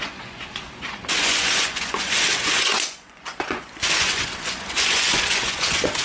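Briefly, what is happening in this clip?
Thin plastic carrier bag rustling and crinkling in long bursts as it is handled.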